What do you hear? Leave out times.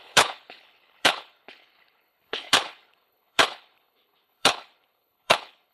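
Tanfoglio Stock 2 Xtreme 9mm pistol firing 115-grain Winchester factory ammunition: roughly two dozen shots at an irregular pace, often in quick pairs, with short gaps between strings.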